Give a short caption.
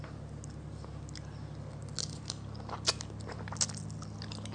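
Steamed mud crab shell being cracked and picked apart by hand and eaten: scattered sharp cracks and crunching with some chewing.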